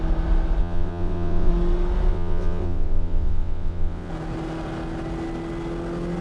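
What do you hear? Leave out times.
McLaren 570GT's twin-turbo V8 under hard acceleration, heard from inside the cabin.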